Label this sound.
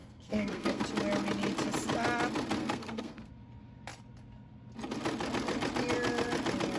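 sewing machine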